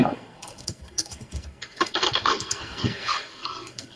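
Typing on a computer keyboard: scattered keystrokes, with a quick run of several about two seconds in.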